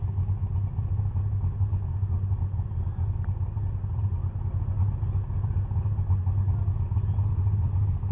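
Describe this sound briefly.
Pulling tractor's engine running at low, steady revs with a loud low rumble, no revving.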